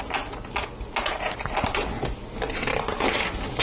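LEGO Technic plastic parts clicking and rattling as the half-built model is handled in the hands, in an uneven run of small sharp clicks.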